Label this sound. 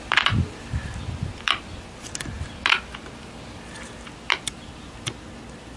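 clicks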